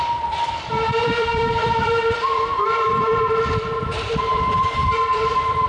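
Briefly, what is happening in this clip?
Metre-gauge steam locomotive whistling long and steady as it approaches.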